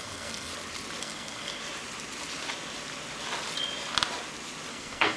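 Plastic cling wrap rustling and crinkling as hands roll a wrapped butter log on a plastic cutting board, over a steady hiss. Two sharper taps come near the end.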